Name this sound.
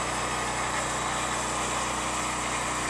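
sawmill engine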